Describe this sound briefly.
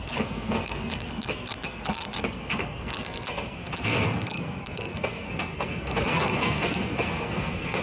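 Freight train of loaded open wagons rolling past at speed. The wheels give a steady rumble and run of clickety-clack clicks over the rail joints, with a continuous high ringing above.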